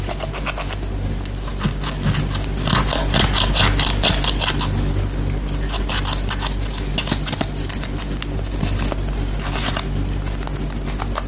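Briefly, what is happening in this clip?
Metal spatula scraping and crushing pressed eyeshadow in its palette pans: an irregular gritty scratching and crumbling.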